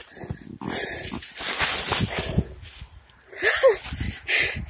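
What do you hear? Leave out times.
Rustling and knocking on the microphone, with short bursts of muffled voices.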